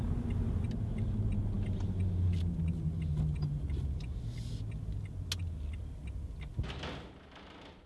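Car engine running and road noise from a moving open-top car, with a steady low hum that fades away about six and a half seconds in.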